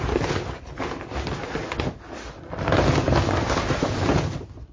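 Packing paper rustling and crumpling as it is handled and pulled out of a cardboard box, in uneven surges that are loudest about three seconds in and die down near the end.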